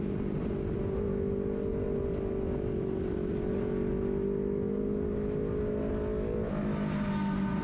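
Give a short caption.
Motorcycle fitted with a prototype aftermarket racing exhaust, running steadily under way with a slowly wavering engine note.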